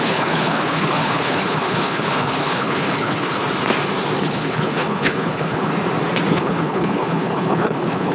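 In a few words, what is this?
car engine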